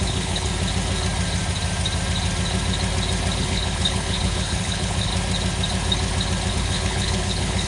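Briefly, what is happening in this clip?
Carbureted car engine idling steadily on its first run after a timing chain replacement.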